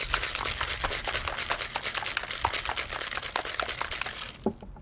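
Ice rattling hard inside a cocktail shaker, a tin capped over a glass mixing glass, shaken fast for about four and a half seconds and stopping abruptly. A few single knocks follow.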